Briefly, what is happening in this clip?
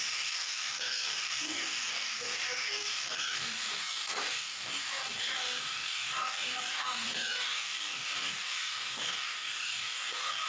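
Eggplant and okra sizzling in a wok while a metal spoon stirs them, scraping and knocking against the pan at irregular moments over a steady frying hiss.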